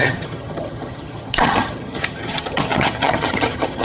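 Rolling pizza cutter working through a crisp baked pizza crust on a wooden cutting board: a run of dry clicks and crunches, the sharpest about one and a half seconds in, over a low steady hum.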